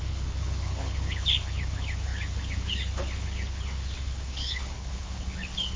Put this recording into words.
Sitting on a bench on the, "red" nature trail...an airplane joins the animal sounds...